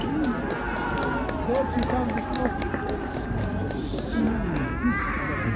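Players' shouts carrying across a football pitch, with a quick run of close sharp steps or clicks through the first few seconds.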